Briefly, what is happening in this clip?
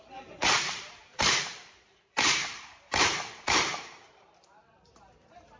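Six handgun shots fired during a practical shooting stage.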